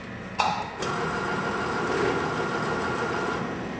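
Weight-type powder filling machine discharging sugar: a sharp clack about half a second in, then the feed running steadily with a thin whine for about two and a half seconds, stopping shortly before the end as the dose drops into the funnel.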